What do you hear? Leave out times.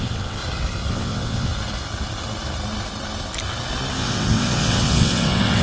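Radio-controlled model airplane's propeller motor throttling up for a takeoff run.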